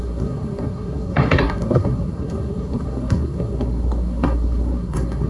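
Light clicks and taps of hands shifting and pressing a plastic headlight template against a golf cart's plastic front body panel, with a quick cluster of louder clicks about a second in and a few scattered taps after.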